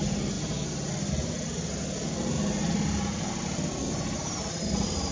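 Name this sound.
ambient noise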